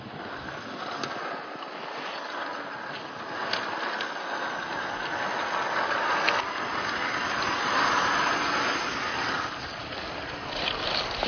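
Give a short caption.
Electric motor and drivetrain of a Traxxas TRX-4 RC crawler whirring as it crawls over rock, swelling and easing with the throttle.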